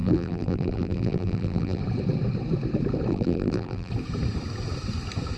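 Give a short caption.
Scuba diver breathing through a regulator underwater: a high hiss on each inhale.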